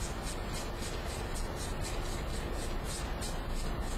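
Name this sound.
ratchet wrench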